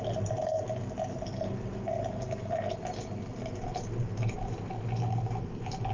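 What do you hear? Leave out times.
Hot water poured in a thin stream from a gooseneck kettle onto ground coffee in a glass French press.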